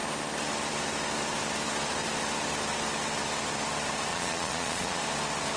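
Steady engine drone of the aircraft shooting the aerial footage, heard from on board: a constant hum of several held tones under a rushing hiss, with no change in level.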